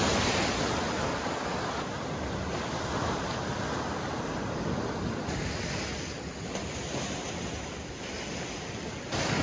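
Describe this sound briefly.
Lake waves breaking and washing over flat rock ledges, the surf swelling and easing in surges, with wind buffeting the microphone.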